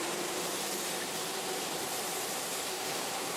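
Keihan Electric Railway commuter train running past a station platform: a steady, loud rush of wheels on rail and passing cars.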